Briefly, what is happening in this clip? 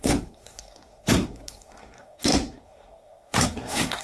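Hands squeezing and pressing crunchy slime mixed with foam beads, giving irregular bursts of sharp crackles, pops and squelches with short pauses between handfuls.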